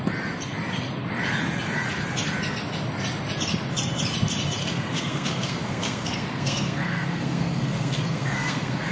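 Crows cawing in short repeated calls, one run about one and a half seconds in and another near the end, over a steady low hum.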